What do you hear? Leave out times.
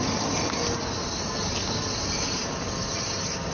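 Metallic scraping squeal from the front wheel of a Nissan Altima coupe as it rolls, pulsing evenly with tyre rumble underneath. The brake heat shield is rubbing against the rotor after a wheel hub replacement.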